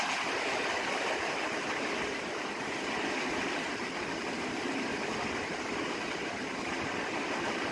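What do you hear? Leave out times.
Passenger train running at speed, heard from an open carriage doorway: a loud, steady rush of wheel, track and carriage noise.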